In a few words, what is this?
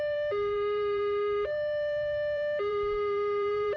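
crossing siren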